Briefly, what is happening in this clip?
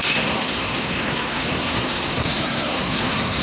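Steady kitchen noise.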